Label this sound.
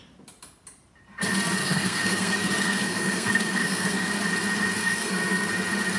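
food processor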